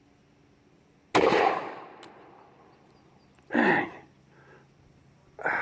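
A single .41 Magnum shot from a Taurus 415 revolver with a 2-inch ported barrel, a sharp report about a second in with a short ringing tail. Then two short vocal outbursts from the shooter.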